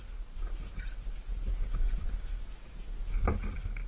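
Mountain bike rolling over a rough, rocky trail: a steady low rumble with scratchy tyre and rattle noise, and one sharp knock about three and a half seconds in.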